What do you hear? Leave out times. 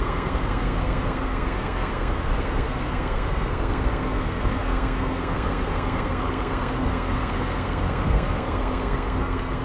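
Steady jet airliner cabin noise: engine and airflow rushing with a faint steady hum underneath.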